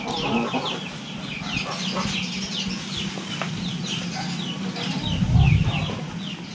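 Chickens clucking and peeping, a steady run of short high calls that each fall in pitch. A low thump about five seconds in.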